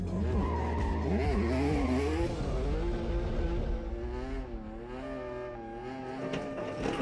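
A Hyundai Genesis Coupe drift car's engine revving, its pitch rising and falling, with tyres squealing and skidding as it spins up thick tyre smoke.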